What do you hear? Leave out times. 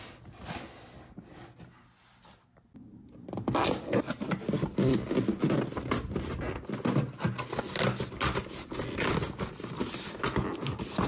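Hard plastic toy parts and a cardboard toy box being handled: clattering, scraping and clicking in bursts separated by brief silences.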